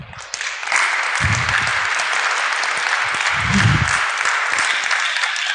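Audience applauding: dense clapping that swells up about a second in and then holds steady.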